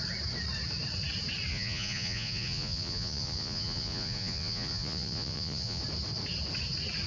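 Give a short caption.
A steady, high-pitched drone of insects in the forest, with scattered short bird chirps coming and going over a low background rumble.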